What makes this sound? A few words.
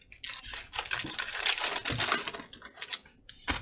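card pack wrapper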